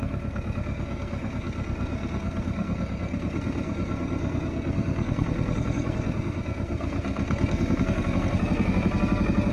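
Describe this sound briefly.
Goldoni 933 RS/DT compact tractor's Lombardini 914 diesel engine running steadily.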